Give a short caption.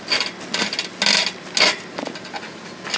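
Scuffs and scrapes on a trampoline mat close to the microphone.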